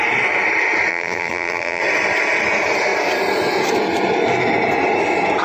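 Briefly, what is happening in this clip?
Steady rushing noise of outdoor street ambience, even throughout, with no single clear source and no voices.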